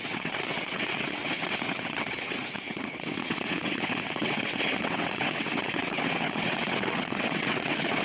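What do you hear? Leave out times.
Ground fountain firework spraying sparks from its tube, a steady dense crackling hiss.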